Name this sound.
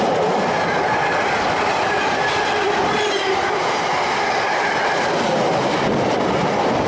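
freight train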